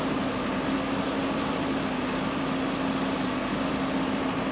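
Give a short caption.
JCB 3DX backhoe loader's diesel engine running steadily while the backhoe arm digs and lifts buckets of soil.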